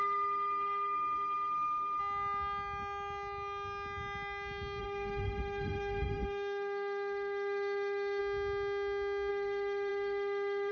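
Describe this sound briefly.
A car horn sounding in one long unbroken steady tone, held down by a dog leaning on the steering wheel.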